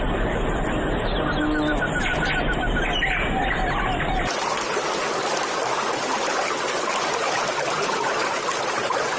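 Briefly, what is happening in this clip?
Wild birds calling and chirping outdoors in a run of separate recordings. The background changes abruptly a few times.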